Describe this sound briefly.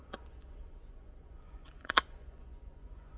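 Knife cutting a notch into a wooden stick: a handful of sharp, separate clicks as the blade bites into the wood.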